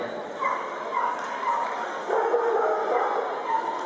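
A dog giving short, high yips and whines, several in the first two seconds and another near the end, over the chatter of a crowd.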